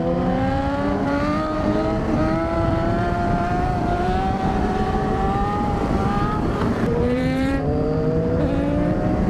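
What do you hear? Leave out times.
Sport motorcycle engines accelerating hard, with wind rush.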